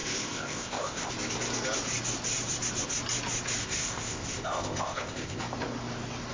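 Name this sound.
drawing on paper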